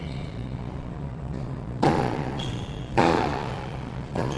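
Tennis ball being struck during a rally: three sharp pops about a second apart, from racket hits and bounces on the court.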